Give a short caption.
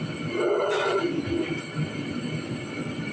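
A commercial gas wok burner and kitchen exhaust running with a steady rushing noise while a wok is cooked on high flame.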